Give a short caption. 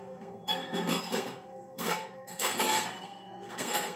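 Things being knocked and shifted about while someone rummages through a kitchen pantry: about six short knocks and clatters at uneven intervals.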